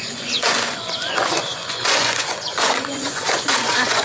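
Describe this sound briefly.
Short bursts of dry rustling and crackling from fan-palm fronds being handled, with a few brief children's calls.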